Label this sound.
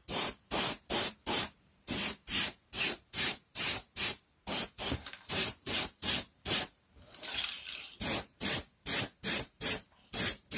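airbrush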